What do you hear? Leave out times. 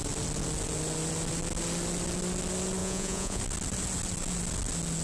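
MV Agusta Brutale 800RR's 798 cc inline-three engine running under way, its pitch rising and falling with the throttle.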